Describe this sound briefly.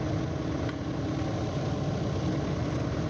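Crawler excavator's diesel engine running steadily, a constant drone with a strong steady hum.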